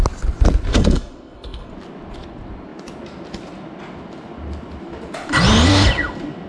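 FPV drone's brushless motors spinning up in short bursts: quick blips with a few knocks about half a second in, then a louder rev of about a second with a rising whine near the end.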